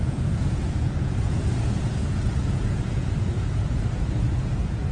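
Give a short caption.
City street ambience: a steady low rumble of passing traffic.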